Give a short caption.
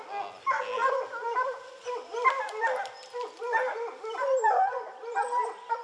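A pack of bear hounds barking treed at a black bear up a tree, many overlapping barks and bawls without a break: the treed bark that tells the hunters the bear is caught up.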